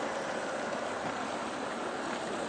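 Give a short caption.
G-scale (1:29) model freight train rolling along its track, a steady rumble of many metal wheels on rail.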